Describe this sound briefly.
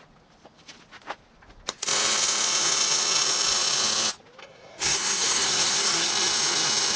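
Electric welding on steel suspension A-arms: two steady hissing welding runs.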